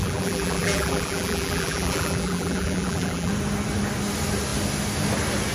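Automatic sheet-fed screen printing press running: a steady hiss of machinery and air with a constant low hum, and one faint tick about half a second in.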